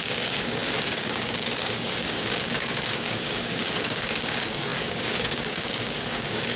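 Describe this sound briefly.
Thin unlined leather gloves rubbing against each other as gloved hands clasp, wring and flex: a continuous scratchy rubbing made of many short strokes.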